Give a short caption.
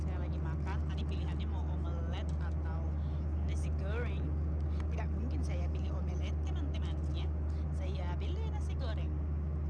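Steady low drone of an airliner cabin in flight, unchanging throughout, with other people's voices talking in the background.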